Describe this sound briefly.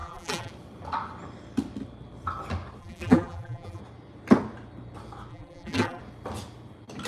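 Scattered light knocks and clatter of toy food, small wooden crates and paper plates being picked up and set down on a wooden floor, a dozen or so irregular taps.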